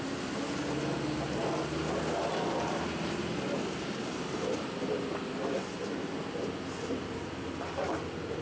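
A snow plow truck's engine running with a steady drone, with a few sharp scrapes now and then.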